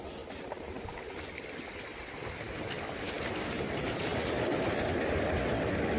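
Sea surf on a shingle beach: waves washing in, swelling to a breaking wave that is loudest near the end, with faint scattered clicks.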